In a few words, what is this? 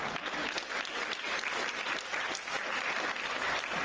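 audience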